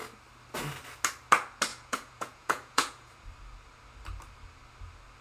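A run of about eight sharp, unevenly spaced clicks or snaps over two seconds, starting about a second in, then a few fainter taps.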